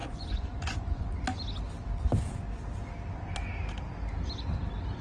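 White plastic pedestal-fan stand parts clicking and knocking as they are fitted together by hand, with a sharp click about one and a half seconds in and a louder knock a little later.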